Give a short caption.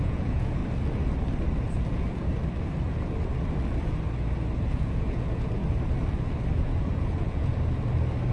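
Inside a moving double-decker bus on a wet road: a steady engine drone and tyre noise.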